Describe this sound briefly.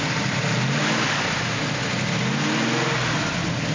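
A 1970 Plymouth Hemi 'Cuda's 426 Hemi V8 running and being blipped again and again.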